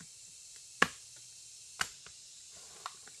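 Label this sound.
snapping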